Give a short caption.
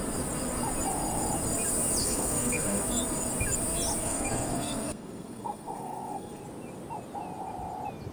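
Steady chorus of crickets or similar insects, with a fast pulsing trill, over a bird calling in groups of short repeated notes.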